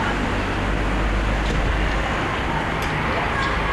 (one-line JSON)
{"title": "Krnjevo, Rijeka, soundscape", "date": "2011-04-08 09:55:00", "description": "Field recording, soundscape\nrec. setup: M/S matrix-AKG mics (in Zeppelin mounted on Manfrotto tripod)>Sound Devices mixer. 88200KHz", "latitude": "45.34", "longitude": "14.40", "altitude": "136", "timezone": "Europe/Zagreb"}